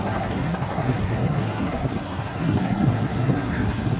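Wind rumbling and buffeting on the microphone, with a few faint distant voices or calls above it.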